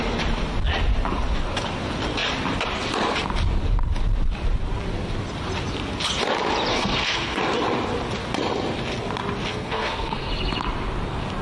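Tennis ball struck by rackets and bouncing on a clay court, a string of sharp hits, with players' footsteps. The hits come closer together from about halfway through, as a serve starts a rally.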